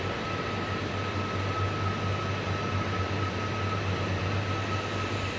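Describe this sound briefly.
Steady drone of running machinery.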